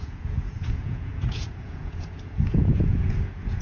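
Outdoor ambience with a gusty low rumble, typical of wind buffeting the microphone, swelling about three seconds in, and a few faint light clicks.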